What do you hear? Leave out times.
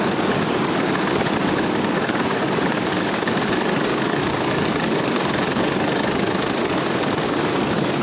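Hama's giant wooden noria waterwheels turning in the river, a steady, even rushing and rattling noise of the timber wheel working and water pouring off it.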